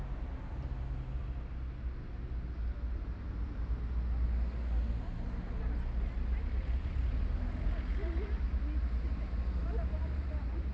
Cahors, Boulevard Gambetta, Rouge Piéton
Cahors, France, 11 June